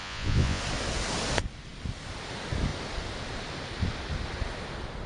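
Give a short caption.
Waves breaking and washing on a shingle beach, the surf swelling and easing, with wind buffeting the microphone.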